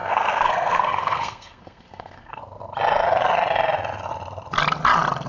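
English bulldog growling with a toy football clamped in its mouth. It comes as two rough stretches of about a second and a half each, then a couple of short bursts near the end.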